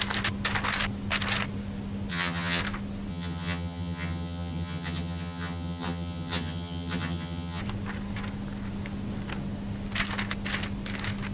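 Sheets of paper rustling and crinkling as pages are leafed through, in clusters near the start and again toward the end, over a steady low hum.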